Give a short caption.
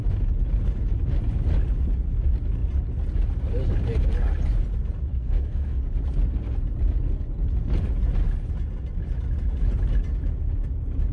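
Road noise heard inside a vehicle driving slowly over a rough gravel road: a steady low rumble of tyres on gravel and rock, broken by frequent small knocks and rattles as it goes over bumps and potholes.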